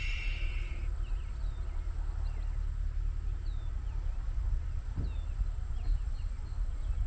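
Small birds chirping in short, scattered high calls over a steady low rumble, with a dense high buzz fading out about a second in.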